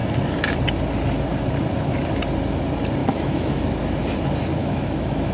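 Steady low background rumble of street traffic, with a few faint clicks.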